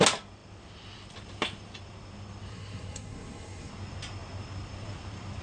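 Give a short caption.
A few sharp clicks and knocks from handling utensils and a squeeze bottle of yellow mustard.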